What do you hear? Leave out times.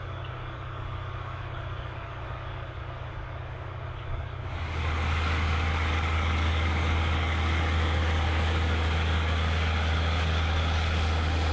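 Big articulated farm tractor's diesel engine running with a steady low drone.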